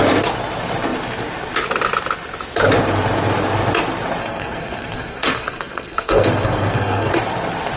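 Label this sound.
lathe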